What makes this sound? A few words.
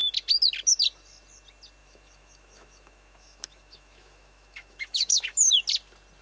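lark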